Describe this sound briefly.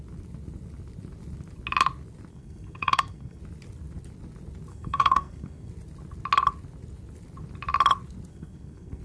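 Large carved wooden frog (frog guiro) rubbed along its ridged back, giving short, pitched croaks.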